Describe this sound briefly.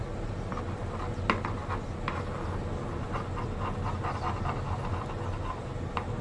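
Metal offset spatula spreading frosting on a cake, with soft scraping and irregular light clicks and taps as the blade touches the icing and board.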